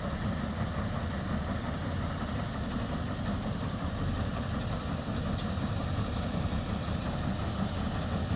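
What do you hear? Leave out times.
Engine of a Standard combine harvester running steadily as the machine cuts standing paddy, growing gradually louder as it comes closer.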